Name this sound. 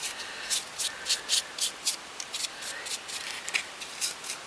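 paintbrush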